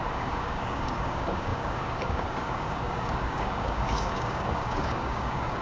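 Steady rumbling wind noise on the microphone, with a few faint ticks.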